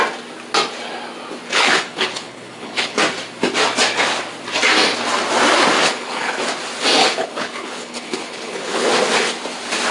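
Irregular clicks, knocks and rustling of a small boiler circulating pump being handled and turned over in the hands, the loudest knock about four and a half seconds in.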